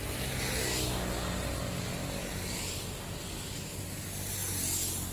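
An engine running steadily with a low hum, under a rushing noise that swells about every two seconds.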